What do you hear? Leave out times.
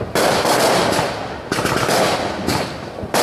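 Fireworks going off: a dense, nearly unbroken run of bangs and crackles with only brief lulls.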